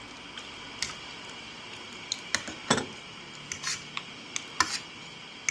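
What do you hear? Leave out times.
Metal fork clinking and scraping on a ceramic plate while twirling spaghetti, with a few scattered clicks.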